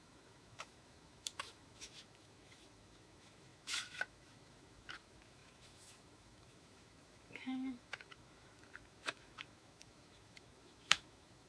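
A CD being handled: a cardboard slipcover slid off and a plastic jewel case opened, with scattered light clicks and brief rustles and one sharp plastic click near the end as the case pops open.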